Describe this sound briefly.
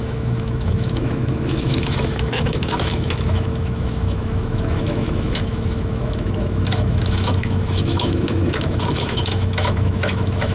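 Wire stripper cutting and pulling the plastic insulation off thin yellow wires, with gloved hands handling the wire bundle: faint scattered clicks and crinkles, a few of them louder.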